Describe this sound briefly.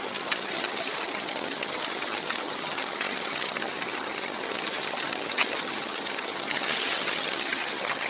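Crabs and red chillies sizzling in hot oil in a wok.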